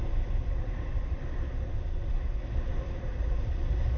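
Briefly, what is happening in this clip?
Wind buffeting the microphone of a skier's camera as it moves downhill, a deep rumble that swells and fades, over the steady hiss and scrape of skis gliding on groomed packed snow.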